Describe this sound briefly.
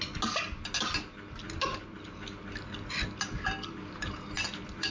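Metal spoons clinking and scraping against ceramic plates and bowls during a meal, many short sharp clinks scattered irregularly throughout, over a steady low hum.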